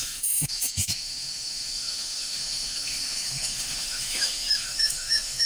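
Wild outdoor ambience: a steady high insect hiss with a few sharp clicks about half a second to half a second in. From about four seconds in, a small animal chirps over and over, about three chirps a second.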